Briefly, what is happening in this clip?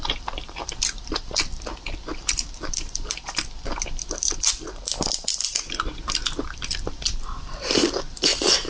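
Close-miked eating of raw black tiger prawn: wet biting and chewing with lip smacks, mixed with the crackle of shell being peeled off by hand. It comes as irregular sharp clicks, denser in a few short bursts.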